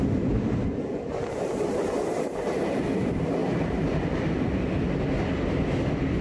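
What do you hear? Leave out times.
CAF metro train braking into a station.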